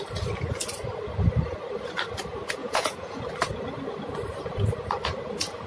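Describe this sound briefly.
Light clicks and taps of a small clear plastic cup being handled and set down on a tabletop, scattered irregularly, over a steady background hum.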